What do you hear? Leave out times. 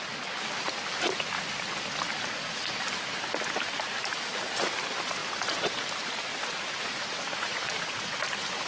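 Steady rain falling, with many scattered drips pattering on wet ground and puddles.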